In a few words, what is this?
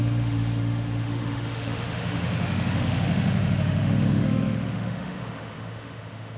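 car engine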